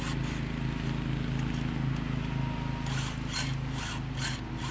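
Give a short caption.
Stihl 2-in-1 file guide filing the cutters of a 3/8 Pico low-profile chainsaw chain.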